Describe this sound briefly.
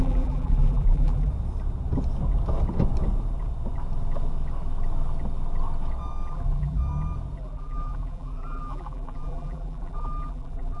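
Vehicle cabin noise picked up by a dash camera's microphone while driving: steady low road and engine rumble, with a few sharp knocks.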